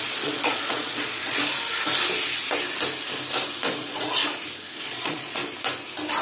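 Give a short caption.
Chopped taro leaves frying in hot oil in a kadai, sizzling steadily, while a metal spatula scrapes and knocks against the pan as they are stirred. The first stretch is quieter with a few sharp knocks.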